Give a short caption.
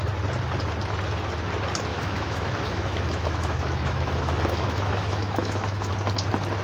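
Steady heavy rain hissing down, with many scattered sharp drop ticks, over a steady low hum.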